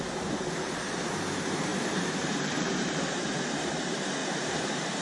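Surf breaking and washing up a sandy beach: a steady rushing hiss of small waves.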